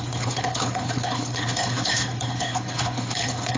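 Metal wire whisk beating a thin liquid batter in a glass bowl, the wires clicking irregularly against the glass several times a second.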